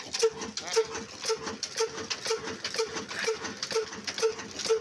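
Old black single-cylinder stationary diesel engine of the Ruston Hornsby type, running steadily with a slow, even beat of about two per second and a clatter on each beat.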